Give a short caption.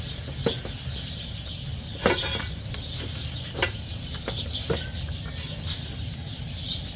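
Birds chirping faintly over a low steady hum.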